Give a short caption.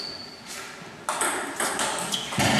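Table tennis doubles rally: a ping-pong ball clicking off bats and the table.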